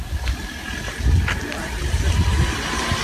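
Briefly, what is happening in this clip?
Outdoor ambience: wind buffeting the microphone in an uneven low rumble.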